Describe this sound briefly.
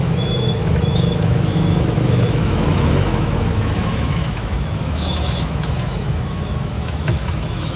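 Steady low background rumble, with a few faint clicks and taps of the copier fuser unit's metal and plastic parts being handled and fitted.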